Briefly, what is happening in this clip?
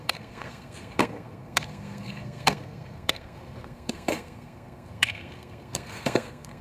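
Softballs smacking into a catcher's mitt, a fielder's glove and catcher's gear during catching and blocking drills.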